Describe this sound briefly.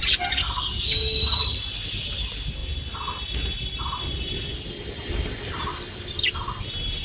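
A budgerigar flock chattering and warbling.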